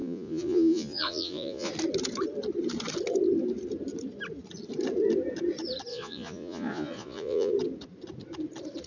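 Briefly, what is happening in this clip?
Low bird cooing, wavering in pitch and repeating without pause, with short high chirps now and then and scattered scratchy clicks.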